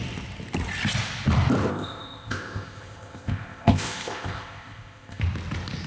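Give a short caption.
Floorball drill: repeated sharp knocks of sticks striking the plastic ball during shots and stickhandling, with thuds of the ball against the goal and boards, and a few short high squeaks in between.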